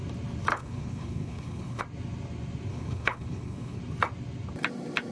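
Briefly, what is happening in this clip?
A spoon stirs sauce in a glass mug, clinking and scraping against the glass.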